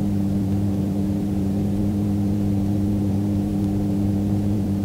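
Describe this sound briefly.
Magni M24 gyrocopter's engine and pusher propeller running at a steady cruise setting: an even, unchanging low drone.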